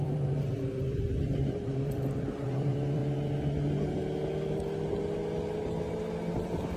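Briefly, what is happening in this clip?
Suzuki Bandit inline-four motorcycle engine under way.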